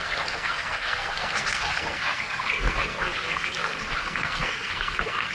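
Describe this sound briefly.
Many fish churning at the surface of a pond, a steady, dense run of small splashes and trickling water.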